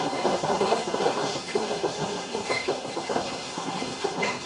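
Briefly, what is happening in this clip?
Drip coffee maker finishing its brew cycle.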